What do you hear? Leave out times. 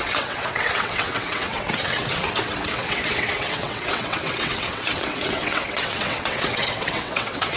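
Steel marbles running through a GraviTrax plastic marble run: a steady stream of clicks, clinks and rattles as the balls roll along the tracks and metal rails and drop through the pieces.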